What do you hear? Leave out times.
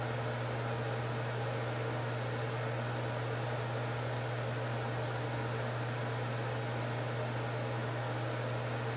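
A running fan: a steady low motor hum under an even hiss of moving air, unchanging throughout.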